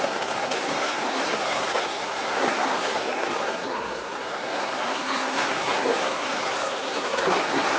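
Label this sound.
wind and waves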